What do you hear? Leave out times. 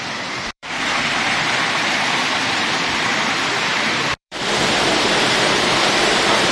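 Steady rush of falling water from a small waterfall inside a cave.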